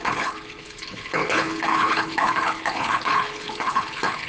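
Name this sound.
stirring spoon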